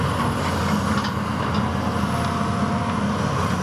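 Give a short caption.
John Deere 330C LC tracked excavator's diesel engine running steadily under load as it digs into a dirt mound.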